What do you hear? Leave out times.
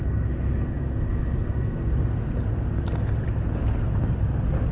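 A motor running steadily with a low drone, over wind on the microphone.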